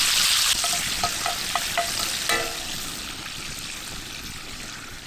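Bacon sizzling in cast iron skillets over a campfire, a steady hiss that is stronger for the first second. A few short metallic clinks ring out between about one and two and a half seconds in, the last one the loudest.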